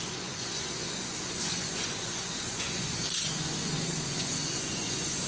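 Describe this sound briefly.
Battery-powered Zoids Wild Liger toy walking on its small electric motor and gearbox.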